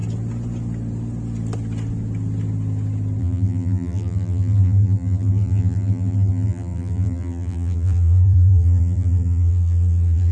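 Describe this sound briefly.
A side-by-side utility vehicle's engine running at low speed.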